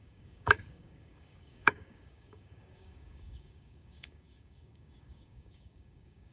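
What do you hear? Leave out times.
Scattered sharp knocks and clicks, with quiet between, as a knife and raw lamb legs are handled on a wooden cutting board.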